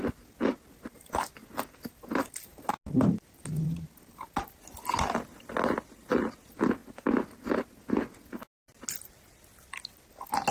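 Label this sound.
chewing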